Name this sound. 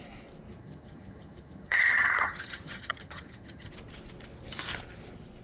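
pouring cornmeal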